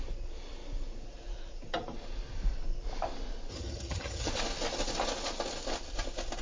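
A butter, white wine and lemon sauce in a skillet starting to sizzle and bubble as the heat is raised to cook the wine down, a dense crackle that sets in a little past halfway. Before it, a wooden spoon knocks lightly against the pan a couple of times while stirring.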